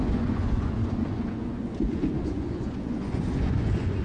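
Ambience of a large library reading room: a steady low rumble under an indistinct murmur, with a single sharp knock about halfway through.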